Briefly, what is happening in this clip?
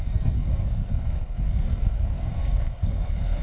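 Aerial firework shells bursting.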